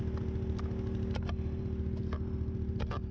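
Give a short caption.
Small engine of a trommel's water pump running steadily, with stones knocking and clattering irregularly as gravel tumbles through the trommel.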